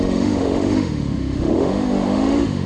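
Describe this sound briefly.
Several motorcycle engines revving up and down over and over, their pitches rising and falling and overlapping, as on a busy riding track, with some clatter.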